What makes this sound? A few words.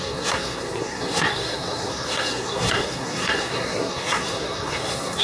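knife chopping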